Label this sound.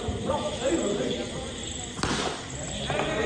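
knock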